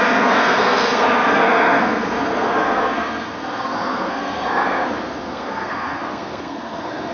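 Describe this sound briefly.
Bombardier Global Express business jet's twin rear-mounted Rolls-Royce BR710 turbofans at climb power just after takeoff.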